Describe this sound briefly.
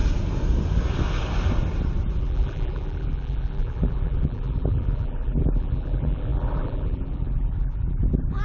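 Twin-engine jet airliner at takeoff power, climbing away.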